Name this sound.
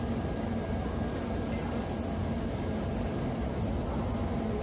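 jet airliner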